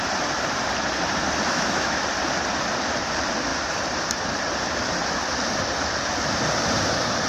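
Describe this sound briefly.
Steady rush of muddy floodwater in a swollen small river, pouring over a low concrete weir.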